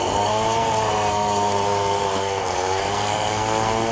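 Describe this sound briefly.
Large two-stroke chainsaw cutting deep into a big mahogany trunk at full throttle.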